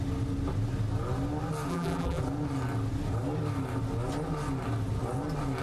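Alfa Romeo 1750 GTV's twin-cam four-cylinder engine heard from inside the cabin, held at a fast idle and blipped repeatedly, the revs rising and falling about once a second with the car at a standstill.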